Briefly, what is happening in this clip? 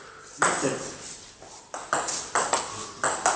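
Table tennis rally: the ball clicking off the rackets and bouncing on the table in quick exchanges.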